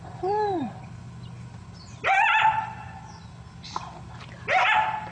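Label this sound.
coyote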